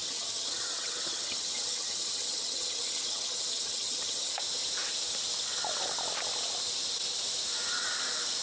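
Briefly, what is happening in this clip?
Steady high-pitched buzzing of a dense insect chorus.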